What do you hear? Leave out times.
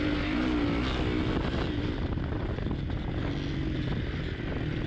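Dirt bike engine revving hard at race pace, its pitch rising and falling again and again as the throttle is opened and closed through corners. It is heard close, from a camera mounted above the handlebars.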